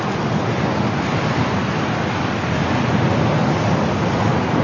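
Strong wind of a snowstorm blowing steadily, an even rushing noise heaviest in the low range, with no gusts or breaks.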